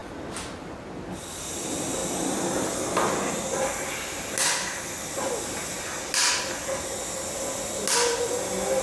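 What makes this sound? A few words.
torch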